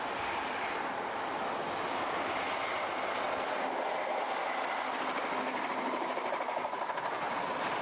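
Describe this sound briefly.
InterCity 125 High Speed Train passing at speed: diesel power-car engine and wheels on the rails.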